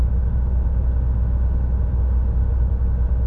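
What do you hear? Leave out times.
Volvo VNL 760 semi-truck driving at a steady speed: an even, loud drone of engine and road noise, with a deep rumble and a steady hum over it.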